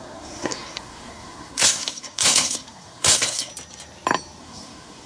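Five sharp clinks and knocks with a brief ring, spread over about four seconds, the loudest near the middle, over a faint steady hum.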